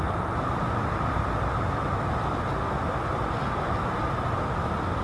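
Steady outdoor background rumble with a constant hum, with no distinct events.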